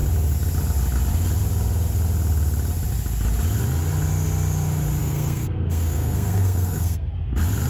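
A 1968 Ford F100 pickup's engine running, revved up twice so its pitch rises: about three and a half seconds in and again near the end.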